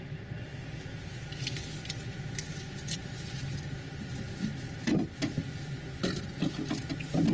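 Low, steady rumble heard from inside a passenger rail coach as a freight train passes on the next track, with scattered clicks and a few louder knocks about five seconds in and again near the end.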